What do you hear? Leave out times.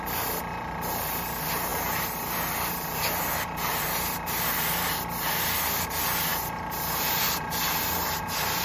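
Airbrush spraying paint in short on-off bursts as the trigger is worked.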